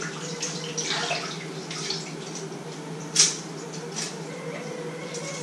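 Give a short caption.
Kitchen work sounds: scattered clinks and knocks of pans and utensils over a steady low hum.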